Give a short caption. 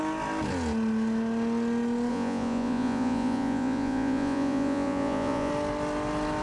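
Audi car engine heard from inside the cabin under hard acceleration, its note rising in pitch and dropping back at each of several upshifts.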